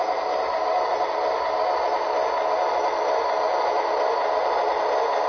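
MTH RailKing O-gauge Illinois Terminal PCC streetcar model running along three-rail track: the steady running noise of its electric motor, gearing and wheels on the rails.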